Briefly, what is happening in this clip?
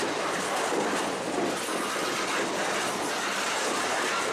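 Freight cars, tank cars and boxcars, rolling past close by, their wheels clicking and rumbling over the rail joints in a steady clickety-clack.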